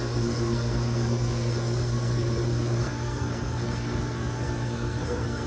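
A steady machine hum with a low tone and several overtones above it, its pitch pattern shifting slightly about halfway through.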